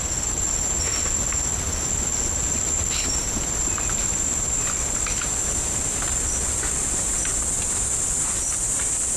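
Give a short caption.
Tropical forest insects keeping up an unbroken high-pitched drone.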